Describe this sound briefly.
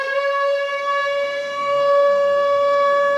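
Air-raid siren winding up.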